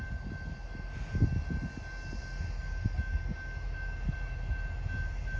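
Amtrak passenger train standing at a station platform with its diesel locomotive running: a low, uneven rumble with a steady high-pitched whine over it, and a louder thump about a second in.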